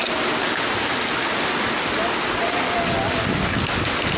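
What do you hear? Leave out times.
Autofocus motor of a Nikkor 18-105 mm VR lens, picked up by the Nikon D3100's built-in microphone.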